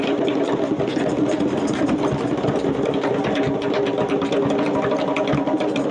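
A group of Nyabinghi drums played together: a large bass drum with smaller hand drums and djembes. They keep up a dense, rapid, steady run of strokes with no break.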